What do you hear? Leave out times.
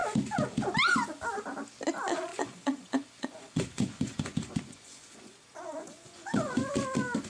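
Bernese Mountain Dog puppies, three to four weeks old, growling in several short runs of fast pulses while they mouth and chew on each other. Between the runs come high whines that rise and fall.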